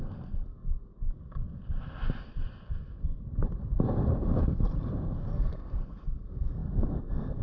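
Wind buffeting the microphone in irregular surges, over water lapping and splashing against a kayak, with a few light knocks.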